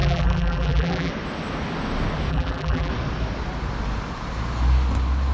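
Road traffic along a city street: a motor vehicle's engine rumbles low, strongest at the start and again near the end, over a steady wash of street noise.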